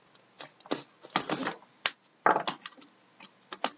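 Irregular clicks and short crinkling rustles of a sealed, plastic-wrapped trading-card box being handled and its wrapping cut and pulled open.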